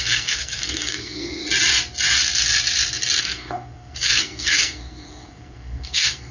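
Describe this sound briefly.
Full-hollow straight razor scraping through lathered stubble on the neck and jaw in about a dozen short strokes, a faint dry rasp like a knife on toast.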